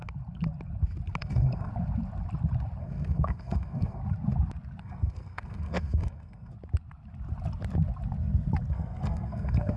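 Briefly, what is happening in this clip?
Muffled underwater sound from a camera held below the surface while snorkeling over a coral reef: a low rumble of moving water dotted with sharp clicks and crackles.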